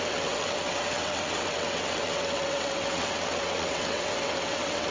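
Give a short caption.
Oscillating fan orchard sprayer and its tractor running steadily while spraying: a loud, even rush of fan air and spray with a constant mid-pitched whine over it.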